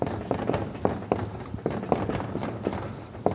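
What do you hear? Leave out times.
Marker writing block capitals on a whiteboard: a faint, irregular run of short strokes and taps.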